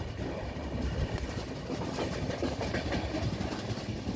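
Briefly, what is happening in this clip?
Running noise of an Indian Railways express train heard from an open coach door: a steady rumble with the clickety-clack of the wheels over rail joints.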